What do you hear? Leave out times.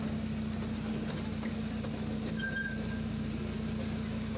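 Miniature amusement-park train's engine running steadily under way, a constant low hum heard from the car behind the locomotive.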